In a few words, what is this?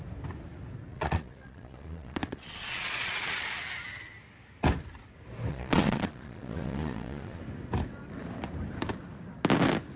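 fireworks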